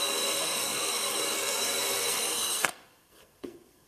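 Cordless drill with a brad-point bit running at a steady speed, boring a shallow starter hole in wood for a square plug. The motor stops abruptly about three seconds in, leaving only a few faint clicks.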